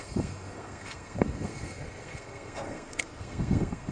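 Wind buffeting a handheld camera's microphone, with scattered low thumps and rustles of handling and footsteps, and one short sharp click a little after three seconds in.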